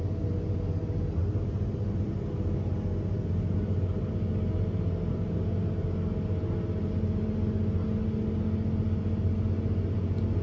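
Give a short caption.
Inside a moving diesel passenger train.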